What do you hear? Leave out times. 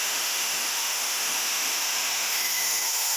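Metal lathe turning a metal part while a cutting tool takes a cut: a steady machining hiss with a faint high whine.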